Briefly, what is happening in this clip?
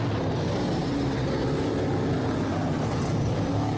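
Engines of a pack of Sportsman-class dirt modified race cars running laps, a steady drone whose pitch rises and falls gently as the cars go around the oval.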